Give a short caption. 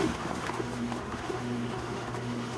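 Folding portable washing machine agitating a load with its lid open: a motor hum under churning, splashing water.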